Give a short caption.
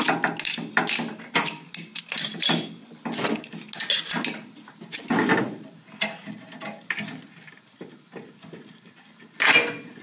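Black iron pipe fittings and a brass gas valve clinking and scraping as they are fitted together and tightened with a pipe wrench and tongue-and-groove pliers.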